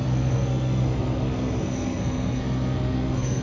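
Piper Turbo Arrow IV's turbocharged six-cylinder engine and propeller running steadily under climb power after takeoff, heard from inside the cabin.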